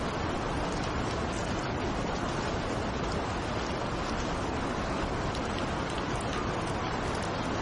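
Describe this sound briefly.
Steady rain falling: an even, constant hiss with frequent small, sharp drop ticks scattered through it.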